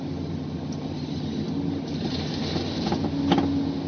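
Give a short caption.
John Deere 1270G harvester heard from inside its cab: engine and hydraulics running steadily as the H480 harvester head works a felled tree, with a few short sharp knocks.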